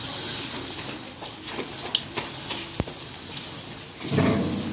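Batter-dipped potato slices frying in hot ghee in a wok: a steady sizzle with a few light clicks, swelling louder about four and a half seconds in as another slice goes into the fat.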